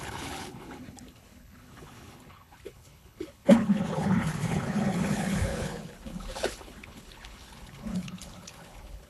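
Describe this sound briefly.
African elephants drinking at a waterhole: water trickling and dripping from their trunks as they siphon it up and carry it to their mouths.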